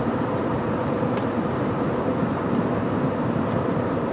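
Steady road and engine noise from inside a moving car's cabin.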